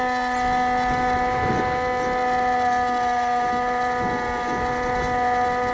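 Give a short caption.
Electric motor and pusher propeller of a Multiplex EasyStar RC plane, heard from a camera on board.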